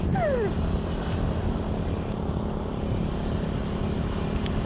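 Motorcycle engine running at a steady cruise under wind rush on the rider's microphone, an even drone with no revving. A short falling sound comes just after the start.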